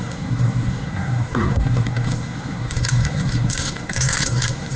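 Crinkling and rustling of a foil trading-card pack and cards being handled, starting about three seconds in, over a steady low hum.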